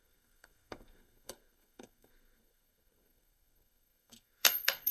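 A screwdriver turning a screw into the collar of an Eskimo Pistol Bit ice auger, with scattered light clicks of the tip in the screw. Near the end comes a sudden run of loud metallic clinks with a high ringing.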